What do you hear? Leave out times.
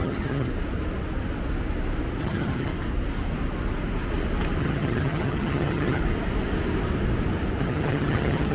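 City street ambience: a steady low rumble of traffic, with no single event standing out.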